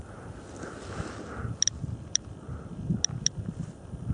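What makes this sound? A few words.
dosimeter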